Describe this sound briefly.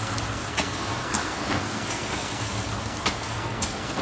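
CHOVYTING CW-800HCB isothermal bag cutting machine running on printed film.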